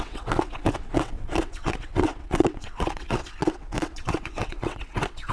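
Close-miked crunching of frosty crushed ice: chewing and a metal spoon scooping through the ice in a steel pot, a dense run of crisp crackles several times a second.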